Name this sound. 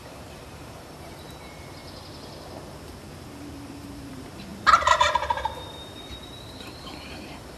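turkey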